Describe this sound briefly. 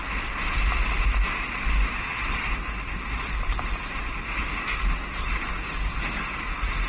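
Wind rushing over a helmet-mounted action camera as a downhill mountain bike runs fast over cobblestones, with gusty buffeting, a steady rumble and a few sharp knocks from the bike rattling over the stones.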